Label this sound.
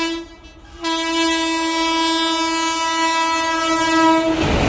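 train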